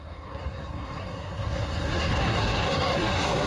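JR East E233 series 3000 electric commuter train approaching and passing close while slowing. Its running noise grows louder from about one and a half seconds in, with a whine over the rumble of the wheels.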